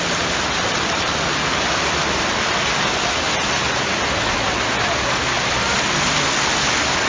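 Floodwater rushing across a road in a steady, unbroken rush of water.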